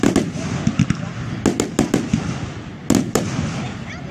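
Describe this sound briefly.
Fireworks display.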